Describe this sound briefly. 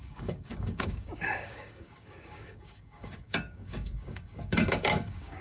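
Lower strut-to-knuckle bolts on a Toyota Sienna's front strut being wiggled and worked out by hand: irregular metallic clicks and knocks with scraping and handling noise.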